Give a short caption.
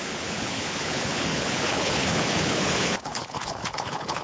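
Loud, steady roar of a tall waterfall's falling water.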